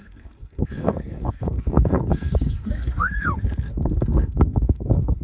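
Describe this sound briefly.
Wind buffeting the microphone and water slapping against a small boat's hull, coming in gusts.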